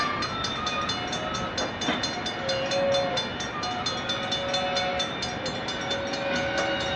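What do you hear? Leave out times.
Freight train cars rolling steadily past a grade crossing.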